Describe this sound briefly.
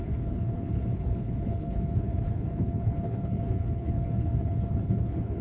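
Boeing 787-9's GEnx turbofan engines at takeoff thrust, heard inside the cabin over the wing during the climb-out: a steady low rumble with a steady high hum.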